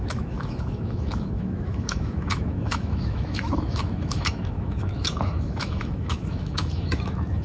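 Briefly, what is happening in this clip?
A person chewing food up close, with frequent irregular sharp mouth clicks and smacks.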